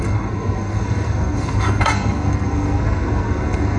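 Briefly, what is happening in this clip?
A ceramic pizza plate and a metal fork clicking on a stone tabletop.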